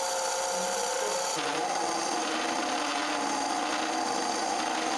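Wood lathe running while a 20 mm carbide-tipped cup boring bit, Forstner-type, in the tailstock drill chuck bores into the end grain of the spinning wooden blank. The steady cutting and rubbing of the bit in the wood sits over the lathe motor's hum. This is the last, smallest bit of a stepped drilling, taken to the full depth of a blind hole.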